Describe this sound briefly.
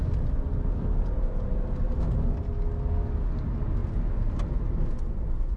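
Cabin sound of a 2012 BMW 535i F10 on the move: its turbocharged straight-six and tyre and road noise as a steady low rumble.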